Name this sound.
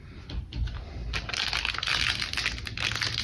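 foil wrapper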